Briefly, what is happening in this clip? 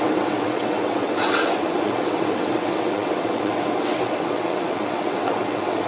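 Steady hum of kitchen ventilation.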